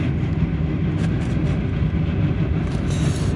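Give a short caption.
Steady low background rumble, with a few brief soft rustles of wood-shaving bedding as a dwarf hamster moves through it.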